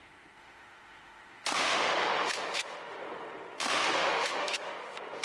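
Three shots from a 12-gauge Mossberg 535 pump-action shotgun, about two seconds apart, the first a little over a second in and the last near the end. Each blast is very loud, and its sound lingers for about a second before fading.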